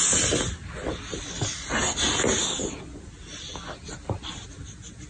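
Puppy chewing a red kitchen mitt: faint breathy snuffling and soft scratchy rubbing and gnawing, with one sharp click a little before the middle.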